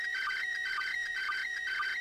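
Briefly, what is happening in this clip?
Slow-scan TV (SSTV) image signal from the International Space Station in PD120 mode, played through a Baofeng UV-5R handheld radio's speaker. It is a continuous stream of high beeping tones that jump between a few pitches.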